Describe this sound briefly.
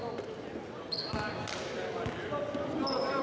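A basketball bouncing a few times at irregular intervals on a hardwood gym floor, with sneakers squeaking and a murmur of voices echoing in a large gym.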